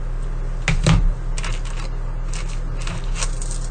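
Small clicks and rustles of two pairs of jewellery pliers working a metal split ring open, with a louder tap about a second in.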